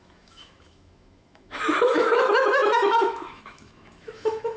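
A woman laughing out loud for about two seconds in quick repeated bursts, then a shorter chuckle near the end.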